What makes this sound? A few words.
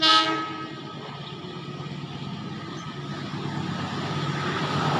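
train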